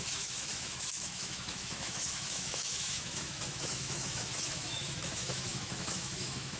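Scattered crackles and rustles of twigs and leaves as a baby macaque climbs through thin branches, over a steady low hum.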